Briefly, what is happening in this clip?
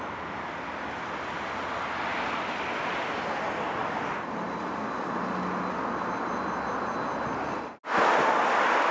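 Outdoor road traffic noise: a steady rush of passing vehicles.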